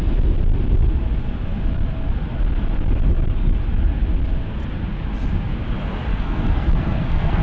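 Bombardier CRJ-900 regional jet's twin CF34 turbofans running at taxi power, with a faint whine that comes and goes, under a heavy low rumble of wind buffeting the microphone.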